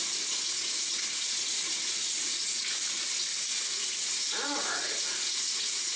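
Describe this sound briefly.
Bathroom sink tap running steadily: an even hiss of water that does not change.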